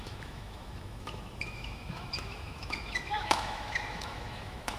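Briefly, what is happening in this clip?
Badminton rally.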